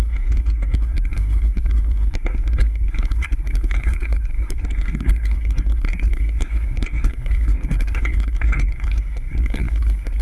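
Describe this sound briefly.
A mountain bike riding a dirt forest trail: wind rushes over the action camera's microphone as a steady rumble, while tyres and the bike's parts rattle with many small knocks over roots and leaves.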